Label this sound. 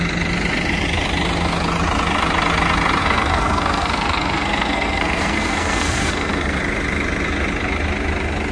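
bus engine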